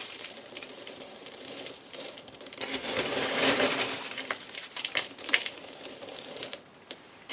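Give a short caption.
A hand rummaging through a bowl piled with hard, crusty scale flakes from inside an old water heater, a dense crunching, clinking rattle with a few short pauses.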